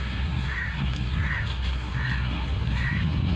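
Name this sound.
tractor engine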